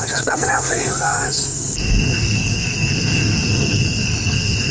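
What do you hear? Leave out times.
A steady high-pitched chorus of insects.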